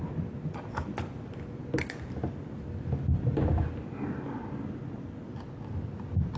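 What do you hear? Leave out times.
Irregular light clicks and handling noise from a handheld two-way radio and its rubber antenna being handled and fitted together.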